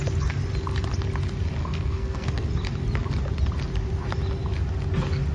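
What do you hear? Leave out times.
Steady low rumble with a faint steady hum above it, and scattered light taps and clicks at irregular intervals.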